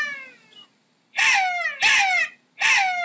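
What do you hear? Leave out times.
Jackal yelping: about seven short, high cries, each falling in pitch, mostly in quick pairs with pauses between them.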